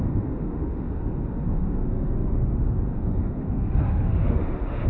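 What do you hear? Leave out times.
Wind buffeting an action camera's microphone: a steady low rumble of noise.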